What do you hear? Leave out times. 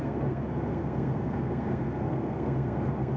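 Steady cabin noise of a jet airliner in cruise, heard inside the cabin: engine and airflow noise with a steady low hum, unchanging throughout.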